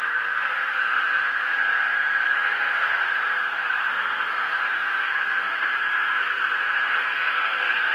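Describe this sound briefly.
Model Vossloh G 2000 diesel locomotive's sound decoder playing a steady diesel engine drone through its small loudspeaker, mixed with the running of the model train on its track.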